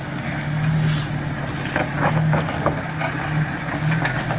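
Jeep Wrangler Rubicon's engine working under throttle as it crawls over rocks, rising in pitch in short spurts, with a few short knocks as the tyres and underbody meet rock.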